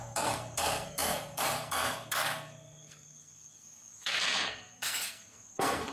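Hammer striking a steel punch set in a machined hollow rivet, forming its flange against an aluminium tray: seven quick ringing taps, about two and a half a second, then three more knocks a second or so apart.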